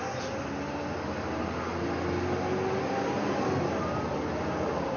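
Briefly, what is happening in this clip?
Bus engine and drivetrain heard from inside the cabin as the bus pulls away and accelerates: the running noise builds.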